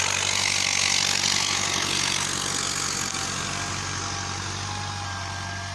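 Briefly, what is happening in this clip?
Steyr 8073 tractor's diesel engine running steadily under load while pulling a two-bottom plough through the soil.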